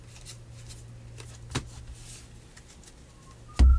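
Trading cards being handled and sorted by hand: light flicks and clicks of cardboard cards, then one heavy thump near the end.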